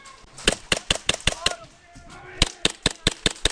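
HPA airsoft rifle with a Polarstar F2 engine firing sharp pneumatic shots in quick strings of about five a second. There is a short run, a pause of about a second, then a longer run near the end.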